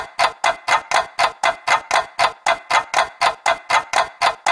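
Clock ticking steadily, about four sharp ticks a second.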